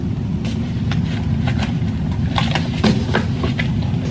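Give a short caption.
Sheets of paper being handled and shuffled at a table.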